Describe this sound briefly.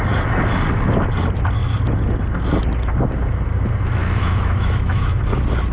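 Fishing boat's engine droning steadily underway, with wind rushing over the microphone and scattered short knocks and clicks from the deck and tackle.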